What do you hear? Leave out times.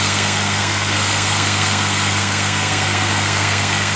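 Hot air rework station blowing hot air onto a circuit board to reflow a MOSFET's solder: a steady hiss of air over a low, steady hum.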